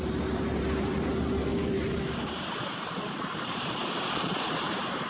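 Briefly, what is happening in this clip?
Waves breaking and washing up on a sandy Lake Michigan beach, an even steady rush.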